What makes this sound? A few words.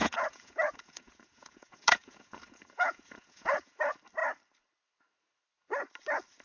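dog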